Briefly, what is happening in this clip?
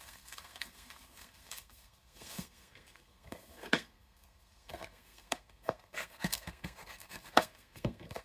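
Shiny plastic wrappers of Panini Mosaic basketball card packs being torn open and crinkled by hand.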